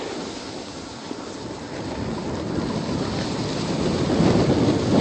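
Snowboard sliding and scraping over snow while riding downhill, mixed with wind rushing over a phone's microphone: a steady rushing noise that grows louder in the second half.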